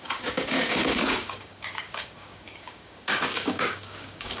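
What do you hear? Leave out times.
A cardboard shipping box being opened.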